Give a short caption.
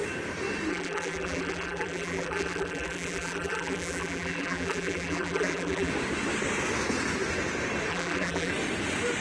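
Loaded or empty coal hopper cars of a freight train rolling by: steady loud rumble and clatter of steel wheels on the rails, with clickety-clack over the joints. A thin, steady high squeal from the wheels runs over it.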